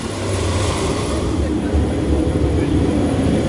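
Jet aircraft engines running: a steady low rumble with a hiss over it, growing slightly louder over a few seconds.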